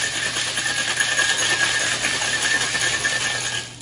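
Ice rattling hard inside a locked metal cocktail shaker tin as a drink is shaken vigorously, stopping just before the end.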